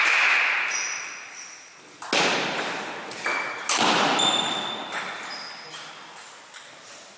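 Table tennis ball strikes off bats and table, each sharp click ringing on in the large hall, the two loudest about two and three and a half seconds in. These are followed by a run of lighter ball taps, about two a second.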